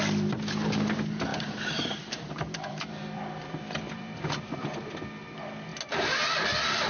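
Peugeot 205 GTI engine cranked on the starter motor for a compression test on cylinder 4. A few knocks and clicks come first, then the cranking starts suddenly about five and a half seconds in and keeps going steadily.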